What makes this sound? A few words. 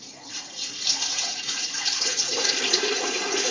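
running water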